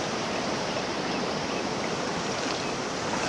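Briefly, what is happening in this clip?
Rushing floodwater: a steady rush of muddy water flowing over a flooded path and paddock.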